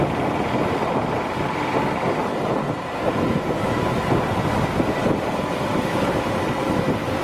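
Steady engine and road noise of a vehicle on the move, mixed with wind noise.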